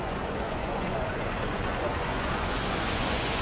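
Road traffic passing close by: a steady rush of tyre and engine noise that grows louder toward the end as cars approach and drive past.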